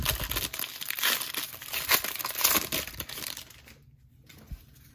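Wrapper of a 2021 Mosaic Baseball hobby card pack being torn open and crinkled, dying down after about three and a half seconds; one short soft knock near the end.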